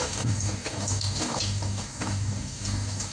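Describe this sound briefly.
Hot cooking oil crackling in a frying pan: scattered, irregular sharp pops and spits.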